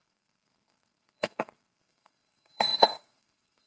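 Button beeps from an OPOS CookBot V3 electric pressure cooker's touch control panel as its settings are keyed in. Two faint light clicks come about one and a half seconds in, then two short high beeps about a second apart near the end.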